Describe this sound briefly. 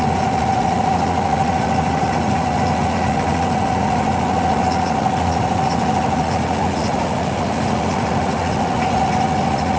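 Wooden abra water taxi's inboard diesel engine running steadily under way.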